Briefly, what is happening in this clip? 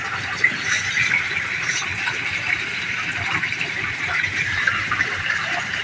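Steady rush of a waterfall pouring into a koi pond, with scattered small splashes and drips.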